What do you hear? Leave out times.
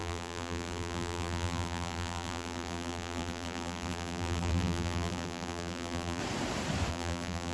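Steady rush of a waterfall's falling water, filling all pitches evenly.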